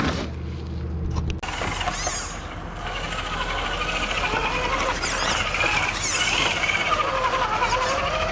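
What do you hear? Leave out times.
Electric motor and gear whine of a Traxxas TRX-4 Defender RC rock crawler, rising and falling in pitch with the throttle as it climbs over rocks.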